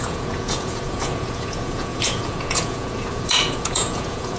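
Close-miked chewing of a corned beef sub sandwich: irregular wet mouth clicks and lip smacks, a few louder ones together about three and a half seconds in.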